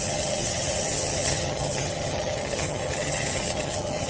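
Husked corn cobs sizzling steadily on a hot ridged griddle as they roast.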